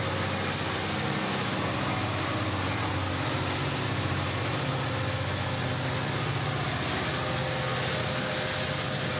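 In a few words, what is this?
diesel locomotive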